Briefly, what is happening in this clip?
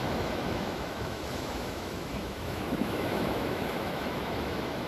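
Ocean surf breaking and washing up the beach, with wind buffeting the microphone.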